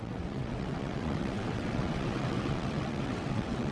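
Strong tropical-storm wind rushing through the trees, a steady loud noise with a deep flickering rumble underneath, rising a little about half a second in.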